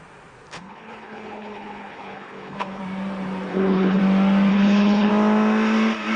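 Rally car approaching at speed on a tarmac stage, its engine held at high revs and growing steadily louder as it nears, with a brief dip in the engine note about five and a half seconds in.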